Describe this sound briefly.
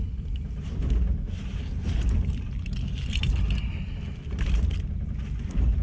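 Low, uneven rumble aboard a small fishing boat, with scattered clicks and rattles of shells, crabs and debris being sorted by hand on the wet deck.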